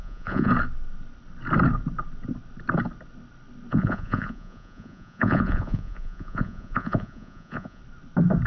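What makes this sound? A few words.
waves on hull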